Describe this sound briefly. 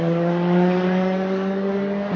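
Citroën C3 R5 rally car's 1.6-litre turbocharged four-cylinder engine accelerating through the gears, its pitch climbing and dropping back at each of several upshifts.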